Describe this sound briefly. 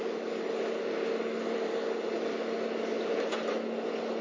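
Leach 2R-II rear-load garbage packer truck running at idle with a steady engine hum. Scattered clunks and scrapes come from demolition debris and a steel can being dumped into its hopper.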